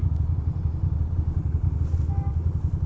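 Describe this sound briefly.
Air-cooled L-twin engine of a 2006 Ducati Monster 620 idling steadily with the bike stopped.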